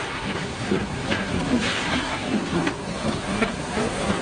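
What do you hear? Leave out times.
A steam-hauled train of old passenger carriages rolling past close by, its wheels clicking over the rail joints.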